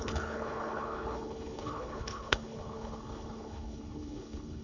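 Steady mechanical hum from a running machine, several held tones over a low rumble, with a single sharp click about two and a half seconds in.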